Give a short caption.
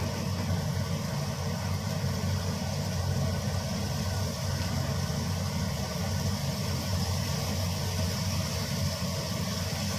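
Spice paste frying in oil in a wok, a steady sizzle over a low hum.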